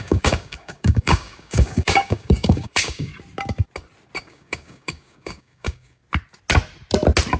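Axe splitting firewood on a stump chopping block: a quick run of sharp chops and knocks. The strikes come thick at first, thin out past the middle, then bunch up again near the end.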